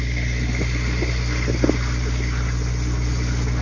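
Engine running with a steady, even low hum, from the food truck parked close by.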